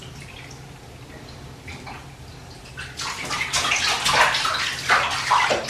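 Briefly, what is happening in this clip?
Water splashing and sloshing in a bathtub over a steady low hum.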